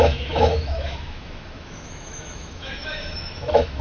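Brief shouts from players in a large indoor arena hall, a pair of calls near the start and another just before the end, over a steady low hum.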